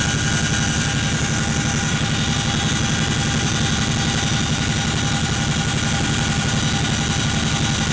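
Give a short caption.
Cabin noise of a CH-47 Chinook helicopter in flight: its twin turboshaft engines, rotors and transmission make a loud, steady drone with several steady high whines over it.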